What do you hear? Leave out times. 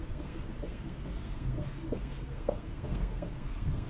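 Marker writing on a whiteboard: a run of short, faint strokes and scratches as letters and bond lines are drawn.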